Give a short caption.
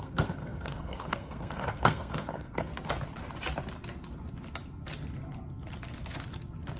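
Cardboard keyboard box being handled and opened: irregular clicks, taps and rustles of the flaps and packaging.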